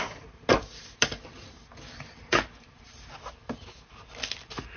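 Sheet of white cardstock being handled and pressed on a gridded craft mat: scattered light paper rustles and taps, the sharpest about two and a half seconds in.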